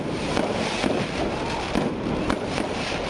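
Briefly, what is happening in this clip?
Fireworks display.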